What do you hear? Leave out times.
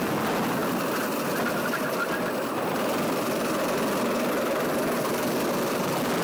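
Kart engine running hard, heard from on board the kart.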